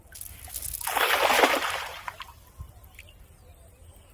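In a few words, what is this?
cast net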